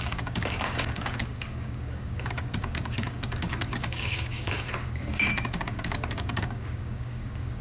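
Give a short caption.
Kitchen prep sounds: bursts of light clicking and clatter from cookware, utensils and food packaging being handled. There are three sharper knocks or clinks, and a steady low hum underneath.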